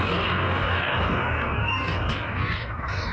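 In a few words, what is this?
tractor engine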